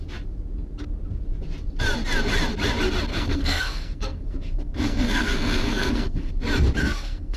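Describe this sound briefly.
Electric drill boring out spot welds in a steel windscreen frame, cutting in several short runs with brief pauses between.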